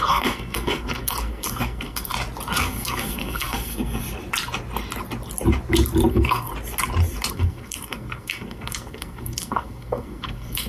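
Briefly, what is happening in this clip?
Close-up chewing and biting of chilled cookies-and-cream Pocky biscuit sticks: many small, crisp crunches scattered irregularly, with a few louder bites.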